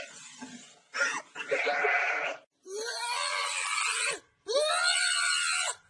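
A cat yowling in four long, drawn-out calls, each about a second and a half, with short breaks between them.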